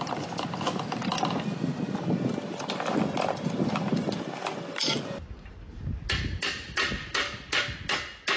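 Irregular clicks and clatter of pliers and small tools handled over wiring. Then, from about five and a half seconds in, a hacksaw cutting a metal strip in even strokes, about three a second.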